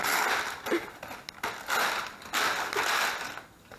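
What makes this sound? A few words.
wrapping paper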